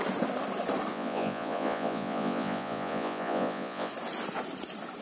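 Horse wading through a shallow river, water splashing around its legs with irregular sloshes.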